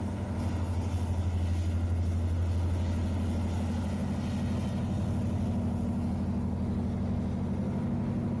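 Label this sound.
diesel locomotive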